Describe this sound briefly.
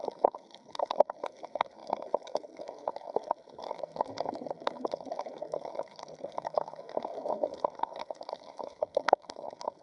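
Underwater reef ambience picked up through a camera's waterproof housing: muffled water sloshing with a dense, irregular crackle of clicks.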